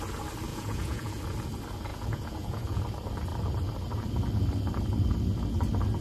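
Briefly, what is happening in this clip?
Paella broth bubbling and simmering in a wide paella pan just after the stock has been poured in, a wet bubbling with many small pops.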